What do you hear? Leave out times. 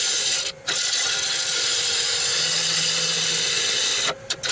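A bowl gouge cutting into a spinning walnut bowl blank on a wood lathe: a steady scraping of shavings coming off, with a few short breaks where the tool lifts off the wood, and the lathe humming underneath. This is the first cut on the out-of-round blank, taking off the chainsaw marks.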